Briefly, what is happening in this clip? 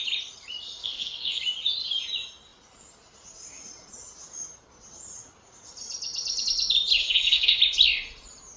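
High-pitched wild animal calls.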